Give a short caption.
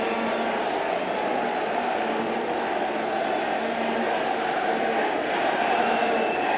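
Football stadium crowd chanting and singing together, a steady mass of voices with no break.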